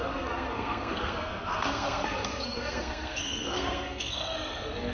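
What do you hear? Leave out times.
Badminton rackets striking a shuttlecock in doubles rallies: sharp hits at irregular intervals throughout, echoing in a large sports hall over a steady background of voices.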